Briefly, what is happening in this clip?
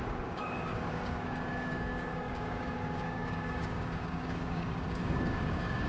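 Cat Challenger 55 tracked tractor's Caterpillar 3126 diesel engine running steadily under load while pulling a disk harrow and packer through the soil.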